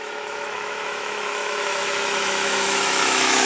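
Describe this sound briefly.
Giant-scale radio-controlled Cessna 182's 85 cc four-stroke engine running steadily in flight.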